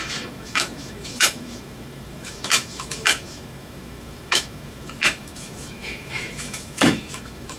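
Baseball trading cards being handled and sorted by hand: faint, irregular sharp clicks about once a second, with a few soft swishes of cards sliding.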